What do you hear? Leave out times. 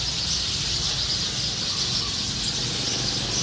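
Many sparrows chirping and chattering together in a tree, a dense overlapping chorus of short calls.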